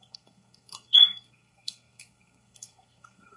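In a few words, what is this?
spoon and jar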